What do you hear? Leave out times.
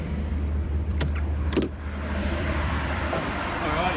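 Steady low mechanical hum.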